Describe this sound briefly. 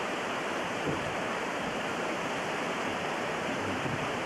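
Whitewater river rapids rushing steadily, a continuous, unbroken wash of fast water over rocks.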